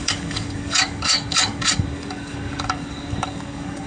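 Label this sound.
axle nut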